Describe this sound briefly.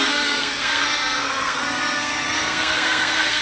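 Mini quadcopter's DYS 3100 kV brushless motors and propellers whining.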